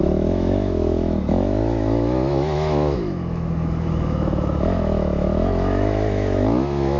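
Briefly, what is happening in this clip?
Christini two-wheel-drive Honda CRF250X's four-stroke single-cylinder engine heard from on board while riding through snow, its revs rising and falling over and over, with steadier stretches between.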